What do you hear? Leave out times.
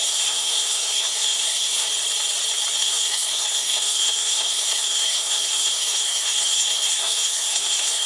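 Myford ML7 lathe starting up.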